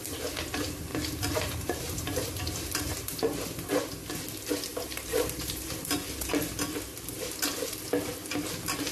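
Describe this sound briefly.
Green chillies, ginger, garlic and curry leaves sizzling in hot coconut oil in a stainless steel pan, stirred with a spatula that scrapes and ticks against the metal, sautéing until they brown.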